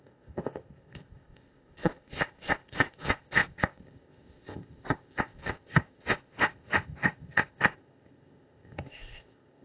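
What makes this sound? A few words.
knife chopping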